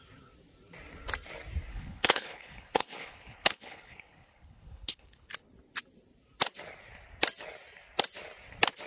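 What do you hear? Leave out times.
Sig Sauer P226 Legion RXP single-action-only pistol being fired.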